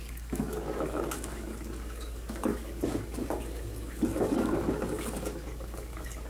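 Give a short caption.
Kittens playing with a plastic ball-track scratcher toy.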